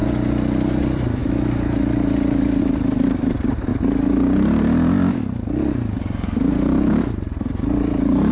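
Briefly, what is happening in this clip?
Yamaha Raptor 700R SE's single-cylinder engine running through a Yoshimura RS-4 exhaust, its pitch rising and falling with the throttle.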